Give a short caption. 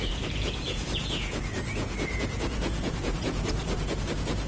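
Birds chirping faintly.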